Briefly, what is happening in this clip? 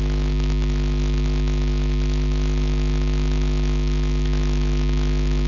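Steady electrical mains hum: a low 50 Hz buzz with its overtones, unchanging throughout.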